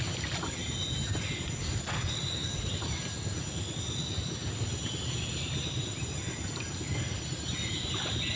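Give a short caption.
Outdoor ambience: a steady high-pitched drone and repeated short chirping calls over a low rumbling noise, with a few sharp thumps.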